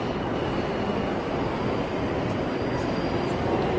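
Steady echoing din of a busy railway station hall, with faint distant voices of the crowd.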